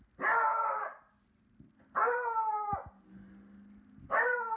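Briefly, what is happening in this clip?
A one-year-old beagle howling in a string of more than a dozen short howls.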